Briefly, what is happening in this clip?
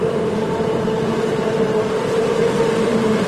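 Claas Jaguar 960 self-propelled forage harvester chopping corn, with its Mercedes-Benz six-cylinder engine running under load alongside a tractor pulling a silage trailer.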